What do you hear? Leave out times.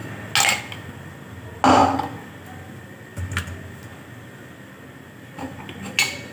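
A spoon tapping and scraping against a stainless steel bowl while ginger-garlic paste is added to raw chicken: scattered sharp clinks.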